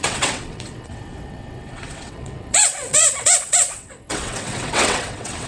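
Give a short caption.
Plastic snack packets rustling and crinkling as they are handled.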